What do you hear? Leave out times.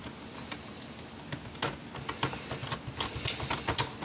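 Small clicks and light ticks of a small Phillips screwdriver turning screws into a laptop's battery, coming in irregular clusters with short gaps between them.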